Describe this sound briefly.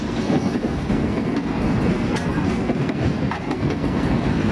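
Freight train boxcars rolling past, with a steady rumble and clatter of wheels on rail.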